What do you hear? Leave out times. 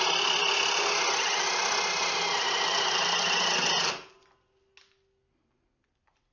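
A Ridgid Octane brushless hammer drill boring a 1.5-inch spade bit through a 4x4 wood post: after some light clicks and knocks.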